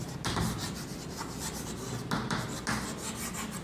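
Chalk writing on a blackboard: a soft scratchy rasp of the strokes, broken by several sharp taps as the chalk strikes the board.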